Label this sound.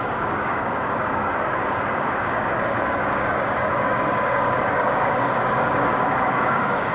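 diesel engine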